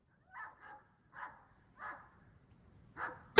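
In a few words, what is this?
rifle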